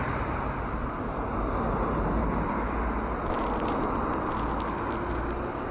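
Steady street traffic noise with a car close by. About three seconds in, a scatter of light clicks and ticks joins it.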